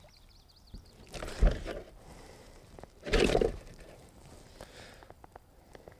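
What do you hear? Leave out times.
Water sloshing and splashing around a kayak with a few sudden knocks, as a hooked largemouth bass is fought and lifted aboard.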